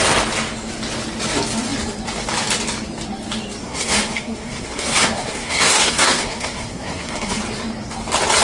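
Plastic or paper wrapping rustling and crinkling in short bursts as potted orchids are unpacked, over a steady low hum.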